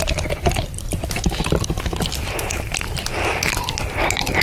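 Close-up wet mouth sounds of ASMR 'ear eating': lips and tongue smacking and clicking against the silicone ear of a 3Dio binaural microphone. A quick irregular run of sharp wet clicks, loudest in the last second or so, with a soft hissing stretch in the middle.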